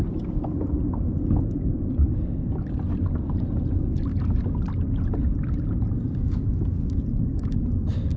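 Steady low rumble of water moving against a fishing kayak's hull, with scattered small knocks and clicks.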